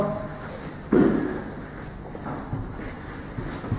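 Two grapplers shuffling and shifting on foam mats as they reset a drill, with one sudden, loud sound about a second in.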